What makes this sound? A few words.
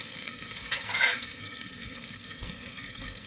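frying eggs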